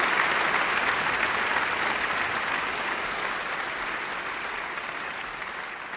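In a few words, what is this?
applause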